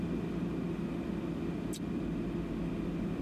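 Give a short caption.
Steady drone inside a car's cabin while the car sits stationary with its engine idling.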